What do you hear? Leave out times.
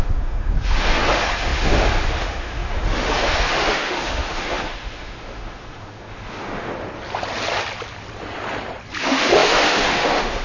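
Baltic Sea surf breaking on a beach.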